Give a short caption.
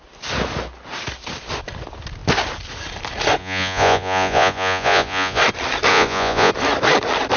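A hand saw cutting through a conifer log in quick, even back-and-forth strokes.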